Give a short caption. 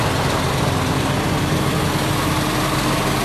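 John Deere 6830 tractor's six-cylinder diesel engine idling steadily.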